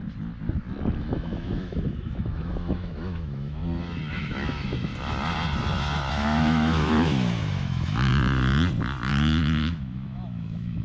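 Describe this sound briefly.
Dirt-bike engine revving.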